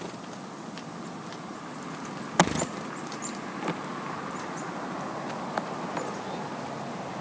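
A few scattered sharp taps over faint outdoor background, the loudest one just under two and a half seconds in.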